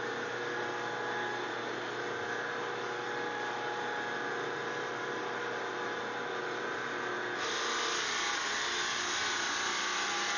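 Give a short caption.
A machine motor running steadily with a constant hum and whine.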